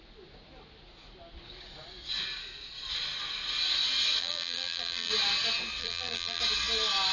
芹壁村, Beigan Township - Renovated house
Renovated house, Old house, Sound of the waves